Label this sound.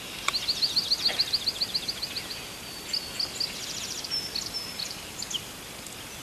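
songbird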